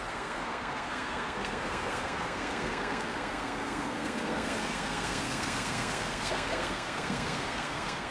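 Road traffic noise: a steady rush of passing vehicles that swells in the middle as one goes by.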